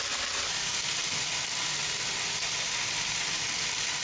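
Chopped tomatoes frying in oil in a nonstick pan: a steady sizzle.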